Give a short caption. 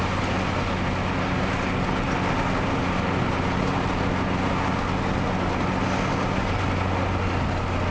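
Car engine and tyre noise heard inside the cabin while driving at steady speed, a constant low drone.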